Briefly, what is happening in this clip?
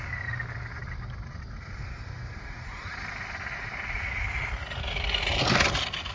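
An RC toy tow truck driving on sport-court tiles.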